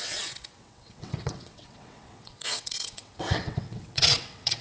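Nylon zip ties being pulled through their locking heads: a quick zipping ratchet right at the start, then shorter rasps a little before three seconds and twice near the end, with light handling sounds between.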